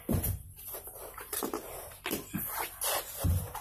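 Scattered light knocks and clicks, about six in a few seconds, from hands working at the top hanging rail of a sliding wardrobe door.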